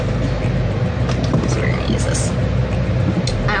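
A steady low hum runs underneath, with a single sharp click about one and a half seconds in; a spoken word begins near the end.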